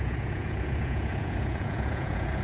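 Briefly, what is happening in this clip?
Vintage tractor engine running steadily at low revs with a deep, even note while the tractor pulls a mounted two-furrow plough.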